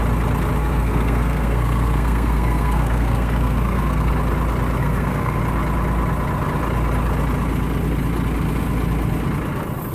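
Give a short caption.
1987 Ford F800's 7.8-litre inline-six diesel idling steadily, heard from beneath the truck.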